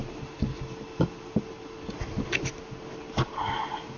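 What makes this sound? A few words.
card case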